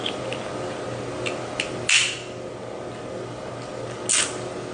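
Crab shell clicking and cracking as it is picked apart by hand: a few light clicks, a loud sharp crack about two seconds in, and another sharp click near the end.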